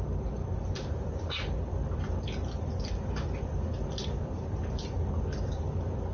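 Close-up mouth sounds of eating rotisserie chicken by hand: scattered short wet smacks and clicks of chewing and lips on fingers, the loudest about a second in, over a low steady hum.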